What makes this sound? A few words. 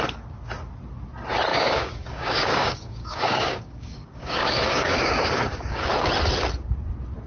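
RC car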